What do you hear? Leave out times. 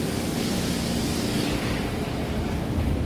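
Water spraying over the car in a Belanger tunnel car wash, heard from inside the cabin as a steady hiss.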